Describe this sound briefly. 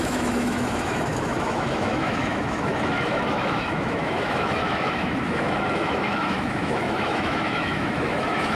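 British Rail Class 50 diesel-electric locomotive approaching and passing with a train of coaches. The engine grows louder and stays loud as it goes by. A thin high whine falls slowly in pitch as the locomotive passes.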